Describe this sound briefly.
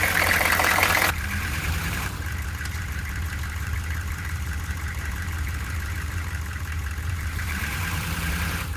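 Diesel engine of an old dump truck running unevenly just after a hard cold start.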